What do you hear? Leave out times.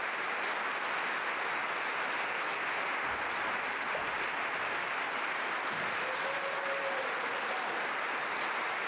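Audience applauding steadily, without a break.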